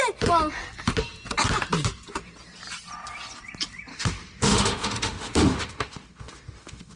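A basketball bouncing on an asphalt driveway and striking a portable hoop's backboard and rim: a string of irregular thuds. A child's voice briefly at the start.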